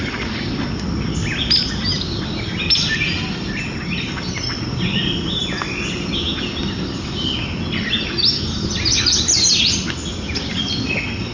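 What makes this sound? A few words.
birds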